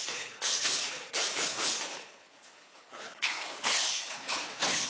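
Boxing gloves and kicks smacking handheld striking pads in quick combinations: about a dozen sharp slaps in two flurries, with a short lull a little past two seconds in.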